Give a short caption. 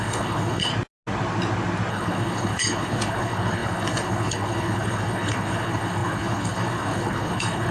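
A person eating a meal by hand: a few sharp, isolated clicks of eating over a steady low hiss.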